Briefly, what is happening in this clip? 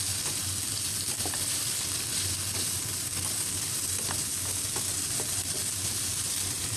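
Cut-up sausage pieces searing in a nonstick pan with a little oil, a steady sizzle, with a few scattered scrapes and taps from a spatula stirring them.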